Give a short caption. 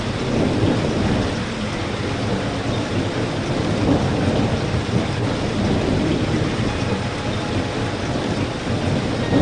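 Steady rain falling, a dense low-pitched patter.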